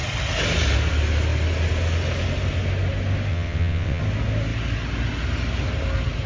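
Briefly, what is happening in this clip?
Road traffic on wet asphalt.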